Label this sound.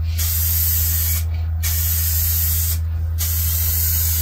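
spray can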